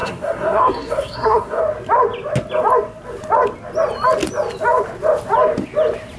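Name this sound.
dog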